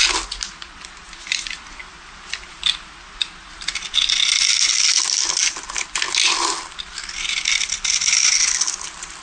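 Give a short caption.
Utility knife blade shaving curls and flakes off a dry bar of soap in repeated scraping strokes, with many short, sharp cracks as bits of soap break away.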